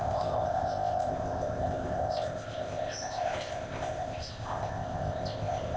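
Birds calling in the background: a continuous low, wavering sound with a few short, high chirps scattered through it.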